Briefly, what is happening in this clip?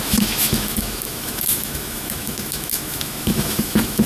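Scattered light taps, clicks and rustles of paper and cardstock pieces being handled and pressed down onto a card, with a few sharper knocks on the work surface.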